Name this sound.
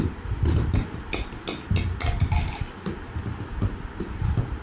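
plastic toys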